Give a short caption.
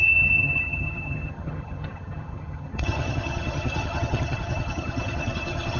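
Small motorcycle engine running steadily while riding along a dirt track.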